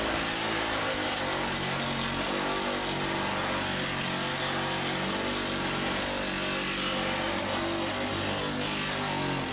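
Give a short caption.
Pneumatic planishing hammer running, rapidly hammering a welded steel dash panel to smooth the welds and bring its crown back.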